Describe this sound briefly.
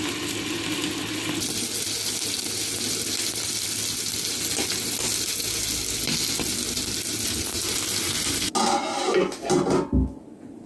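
Mutton frying in hot oil in a pan.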